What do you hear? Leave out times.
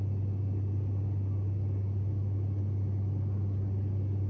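Airliner cabin noise in flight: a loud, steady drone with a strong low hum over a rumbling hiss, unchanging throughout.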